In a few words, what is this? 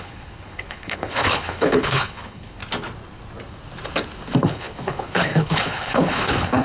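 bell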